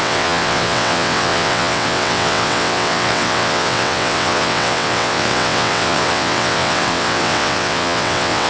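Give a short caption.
Waterfall: water cascading down rocks in a steady, even rush.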